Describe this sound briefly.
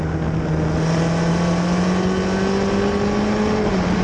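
F1600 open-wheel race car's four-cylinder engine at racing speed, heard onboard.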